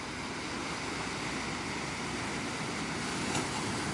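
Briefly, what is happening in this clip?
Surf breaking and washing over a rocky, sandy shore.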